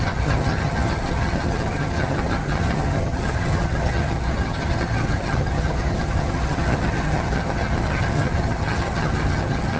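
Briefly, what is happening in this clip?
Horse-powered sweep running, its gearing, tumbling rod and belt-driven pulley jack clattering steadily as a pony walks the circle. A faint steady whine runs through the clatter.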